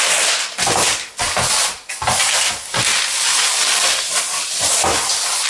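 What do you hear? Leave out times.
A large sheet of thin paper crinkling and rustling as it is pressed, rubbed and handled by hand over a painting.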